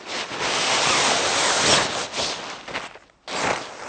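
Nylon tent fabric rustling as the tent is pulled from its stuff sack and unfolded: a long rustle lasting about two seconds, then a shorter one near the end.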